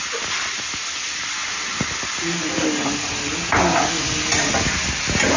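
Food sizzling in hot oil in a pan while it is stirred, with a few louder scrapes of the stirring utensil against the pan in the second half.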